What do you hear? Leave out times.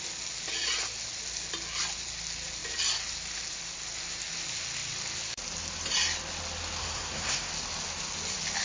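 Chopped tomatoes, onions and green chillies sizzling in oil in a wide iron pan while they cook down. A metal spatula stirs them, scraping and clicking against the pan now and then.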